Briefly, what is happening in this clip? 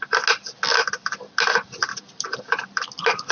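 A screwdriver working screws out of the plastic packaging base of a die-cast model car, with the model and packaging handled: irregular scratches, scrapes and small clicks.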